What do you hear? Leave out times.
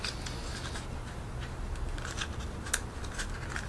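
Small plastic parts of a compact handheld electric skateboard remote being handled and clicked together: scattered light clicks and rubbing.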